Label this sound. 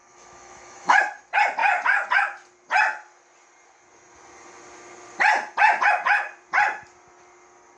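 dog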